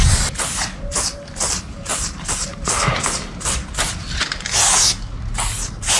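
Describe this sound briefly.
Aerosol spray paint cans hissing in many short bursts and a few longer passes as outline lines are sprayed.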